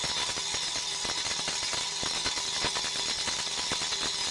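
DBL 3000 on-car brake disc lathe running, spinning the car's brake disc on its hub: a steady high hiss with a faint even whine and scattered light ticks.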